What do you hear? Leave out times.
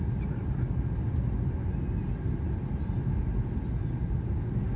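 Steady low rumble of engine and airflow noise inside a Boeing airliner's cabin during its descent.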